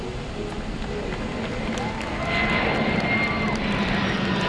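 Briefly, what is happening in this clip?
Jet engines of a Boeing 747-400 freighter on a low flyby.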